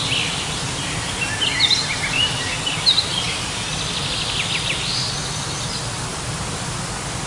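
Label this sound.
birds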